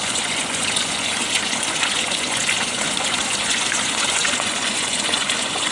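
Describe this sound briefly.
Thin water streams from a bronze fountain sculpture splashing steadily into its shallow pool.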